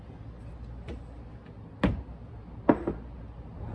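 Small kitchen items handled and set down on a countertop: a faint tick, then two sharp knocks about a second apart.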